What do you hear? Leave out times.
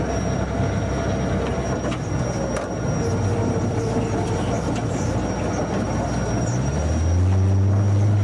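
Off-road vehicle's engine running over a rough dirt trail, heard from inside the cab with the jolting and rattle of the ride.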